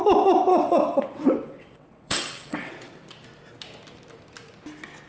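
A man's voice briefly, then one sharp metallic clack about one and a half seconds in and a few faint ticks, from a part and hand tools being handled on a stripped-down engine, as a ratchet is set to a bolt.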